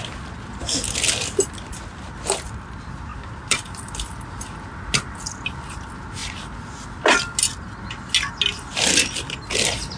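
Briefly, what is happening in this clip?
Rustling of a canvas canteen cover with sharp clicks and clinks as a canteen and its metal cup are handled and the cup is pulled out of the cover, in scattered bursts with short quiet gaps between.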